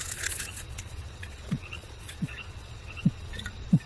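A man gulping from a bottle: four short, low gulps about 0.7 s apart, over a faint steady hum.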